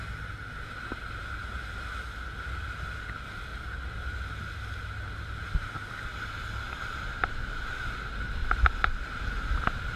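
Rigid inflatable speedboat running at speed: a steady engine drone with wind buffeting the microphone and water rushing along the hull. A few sharp slaps of spray hit near the end.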